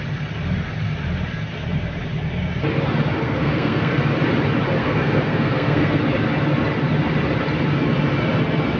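A truck's engine running steadily under load as it climbs, heard from inside the cab as a continuous low rumble with road noise. About two and a half seconds in, the sound grows fuller and a little louder, with a steady hum added.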